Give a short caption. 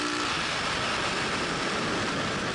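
A KTM motorcycle's engine, heard from on board at speed, pulling through the gears. Its pitch climbs in long stretches and drops back at each shift, under a constant rush of wind on the microphone.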